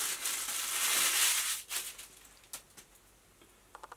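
Tissue paper crinkling and rustling as it is unwrapped from a small bottle, stopping a little before halfway, followed by a couple of soft ticks.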